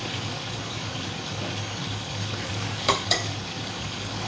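Sauce simmering and sizzling in a wok, a steady hiss, with two sharp knocks in quick succession about three seconds in.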